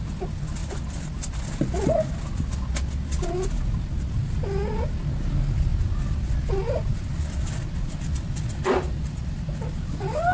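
A cat giving short, low bending yowls every second or two while a pair of Persian-type cats mate. One sharp click comes about eight and a half seconds in, over a steady low hum.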